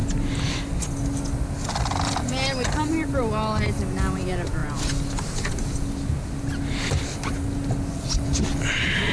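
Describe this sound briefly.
A boat motor running with a steady hum over a low rumble.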